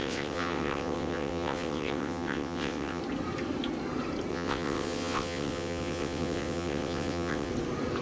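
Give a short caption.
Thin batter trickling through a perforated metal cup into hot oil in a large kadhai, the oil sizzling steadily as the strands fry, with scattered small pops.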